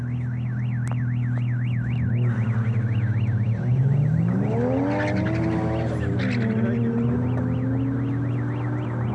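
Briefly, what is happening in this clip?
Drift cars' engines revving up and down as they slide.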